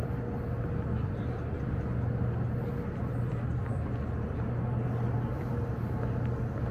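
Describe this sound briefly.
Steady low rumble of background noise.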